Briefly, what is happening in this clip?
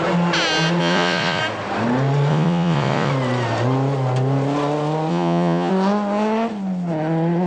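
Skoda Felicia Kit Car rally engine at full load as the car passes.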